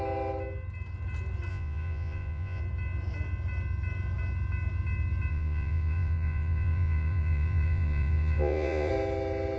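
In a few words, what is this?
train horn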